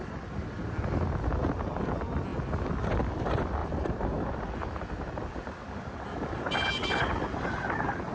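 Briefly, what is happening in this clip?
Riding a motor scooter through city traffic: steady engine, road and wind rumble on the microphone.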